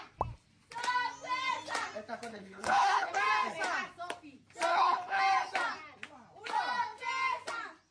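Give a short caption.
A group of voices, children's among them, chanting in short repeated phrases with hands clapping.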